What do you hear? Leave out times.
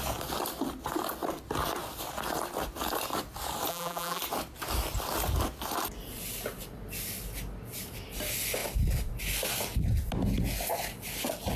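Hands squeezing and kneading slime.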